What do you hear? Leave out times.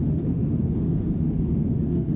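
Steady low roar of an airliner's jet engines and rushing air, heard inside the passenger cabin during the climb after takeoff.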